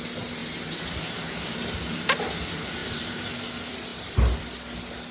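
Steady hiss with a faint low hum under it, broken by a sharp click about two seconds in and a dull thump a little past four seconds.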